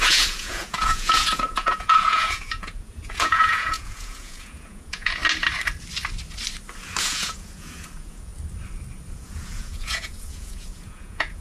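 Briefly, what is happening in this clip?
Metal clinks, knocks and rattles of a steel camshaft timing chain and its sprockets being handled and fitted into a BMW N54 engine.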